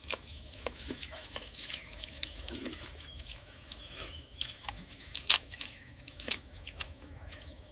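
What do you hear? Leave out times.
Forest ambience.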